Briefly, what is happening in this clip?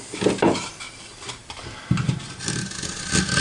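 Carving knife slicing shavings from a wooden boat hull, held in the hand.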